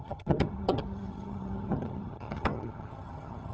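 Pickup truck's hood-release lever being pulled, followed by a series of sharp clicks and clunks from the hood latch and the hood being opened. A low steady hum runs through the middle.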